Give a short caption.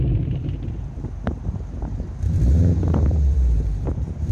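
Subaru Impreza WRX STi turbocharged flat-four engine heard through its exhaust.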